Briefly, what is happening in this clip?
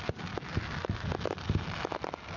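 Aerial fireworks shells bursting in quick succession: many loud bangs and sharp cracks over a continuous crackle.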